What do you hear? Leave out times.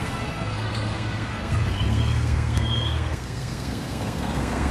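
Road traffic noise.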